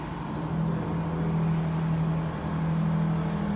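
Machinery running with a steady low drone that grows stronger about half a second in, over a constant background rumble.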